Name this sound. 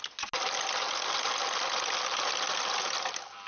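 sewing machine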